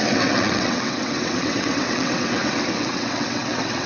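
Jeep CJ5 engine running steadily at low revs while the Jeep creeps slowly forward, heard from a distance. A short louder burst of noise comes right at the start.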